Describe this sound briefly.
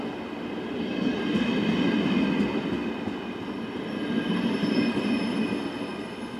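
WESTbahn Stadler KISS double-deck electric multiple unit rolling past close by.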